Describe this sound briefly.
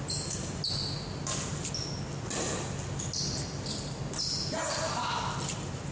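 Badminton rally.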